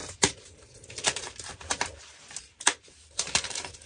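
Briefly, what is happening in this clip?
Dyed gym chalk blocks crushed and crumbled by hand, one block after another: irregular dry crunches and snaps as the chunks break, with softer gritty crumbling of chalk pieces and powder between them.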